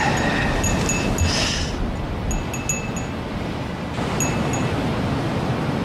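Wind chime ringing in a few light, scattered tinkles over a faint steady background hiss.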